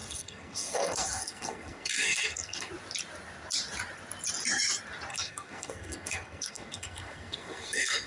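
Two people slurping and chewing instant noodles, with wet slurps and mouth smacks at irregular intervals; the loudest slurp comes about seven and a half seconds in.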